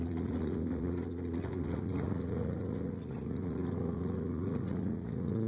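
Subaru Impreza's flat-four boxer engine heard from inside the cabin while driving, the revs rising and dipping, with a few light knocks and rattles.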